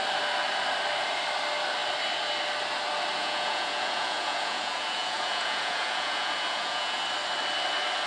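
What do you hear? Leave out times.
Remington hand-held hair dryer with a concentrator nozzle running steadily, a constant rush of blown air with a thin high whine over it.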